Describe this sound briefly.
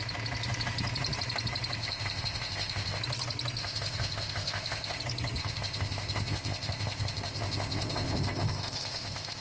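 Pickup truck engine running at idle with a rapid, steady knocking from inside the engine, which the owner takes for a blown engine. The sound dips.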